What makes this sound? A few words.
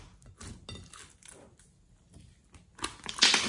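slime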